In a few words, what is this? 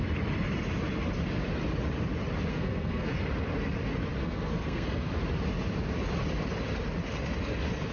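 train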